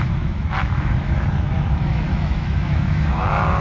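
ATV engines running in the background as a steady low rumble, with a brief higher note near the end.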